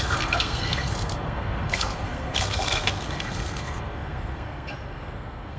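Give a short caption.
A stream of urine splashing into a toilet bowl, a person urinating standing up through a funnel.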